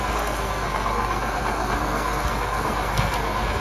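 John Deere tractor's diesel engine running steadily as the front loader works into brush.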